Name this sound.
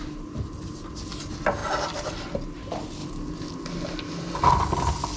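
frying food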